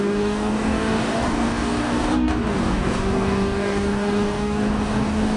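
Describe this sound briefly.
Ford Fiesta ST Mk7's turbocharged 1.6 EcoBoost four-cylinder heard from inside the cabin under hard acceleration on a drag pass, its note climbing steadily.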